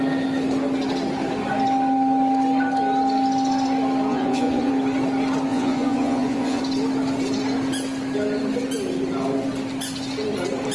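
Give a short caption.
Congregation chanting prayers together during a temple ceremony, over a steady, unbroken low tone, with scattered sharp strikes.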